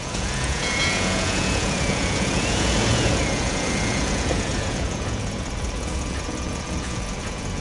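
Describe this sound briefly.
Diesel-like truck engine sound from radio-controlled model dump trucks, idling with a knocking rumble.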